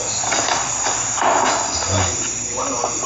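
Television soundtrack picked up through the room, with a faint steady high whine, a few soft clicks, and a short low hummed 'mm', a mock cow moo, about two seconds in.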